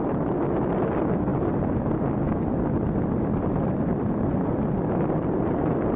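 Steady rush of wind buffeting the microphone together with the running noise of a moving vehicle, dense and low without any distinct engine note, unchanging throughout.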